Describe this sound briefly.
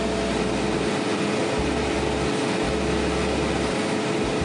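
Bench polishing machine running with a watch case part held against its spinning buffing wheel: a steady whir with a constant hum underneath.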